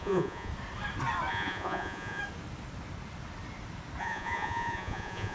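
A rooster crowing: a long held crow about a second in, and another near the end.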